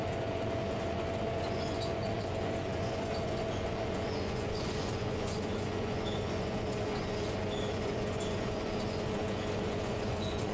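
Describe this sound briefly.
Scania K230UB bus under way, heard inside the passenger cabin: a steady drivetrain hum with several held tones over road and wind noise.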